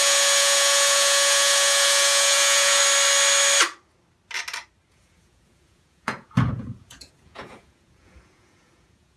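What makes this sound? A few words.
rotary tool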